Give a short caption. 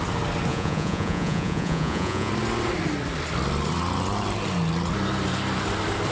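Nissan Patrol's 3.3-litre six-cylinder diesel engine, no turbo, running under load as the bare chassis drives through mud.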